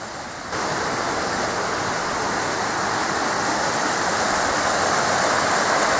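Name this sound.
river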